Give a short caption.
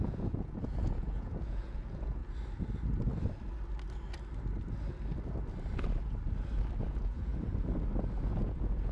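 Wind rushing over the microphone of a camera moving fast along a paved path: a loud, steady low rumble.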